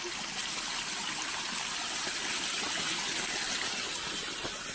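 Running water: a steady flow of a stream or water channel.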